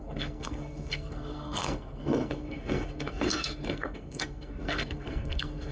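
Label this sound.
chewing cracker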